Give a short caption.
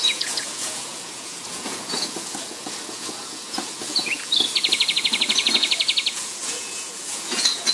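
Steel chopper striking a flat iron tawa as an egg mixture is chopped in oil: scattered clanks.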